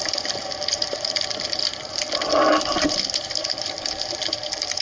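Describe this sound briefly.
Underwater ambience picked up by a camera in its housing: a steady hiss full of faint crackling clicks, with a few louder swishes and knocks as the diver shifts.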